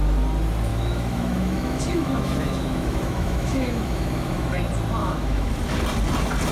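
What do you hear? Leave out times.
Interior of a single-deck diesel bus on the move.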